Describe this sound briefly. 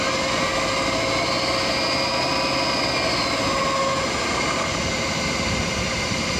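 Honda Insight i-MMD hybrid's electric drive motor and inverter, recorded in the engine bay, making several whines that rise in pitch as the car speeds up and fall as it slows, over a steady high tone.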